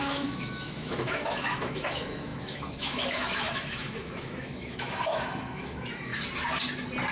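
Bath water scooped up by hand and poured back over a body in a filled bathtub, splashing and trickling irregularly, with louder splashes about five and seven seconds in.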